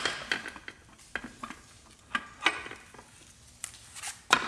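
Metal clanking and scraping as the top cover of a Mazda RX-7 FD transmission is twisted and lifted off the case: a string of irregular sharp knocks and rattles, loudest at the start and again near the end.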